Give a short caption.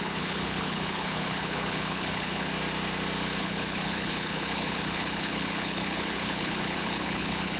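Gasoline engine of a portable bandsaw sawmill running steadily under load as the band blade cuts lengthwise through a pine log.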